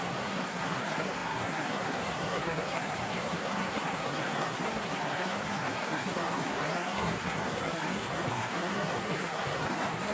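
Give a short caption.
Shallow mountain stream running over stones and gravel, a steady rushing.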